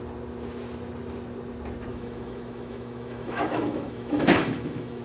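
Low steady hum under quiet room noise, then near the end a brief rustle and a single sharp knock, such as a drawer or cupboard being shut.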